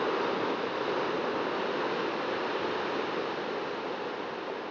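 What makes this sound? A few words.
ocean waves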